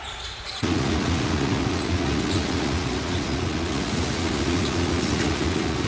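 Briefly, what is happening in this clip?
Arena sound of a basketball game.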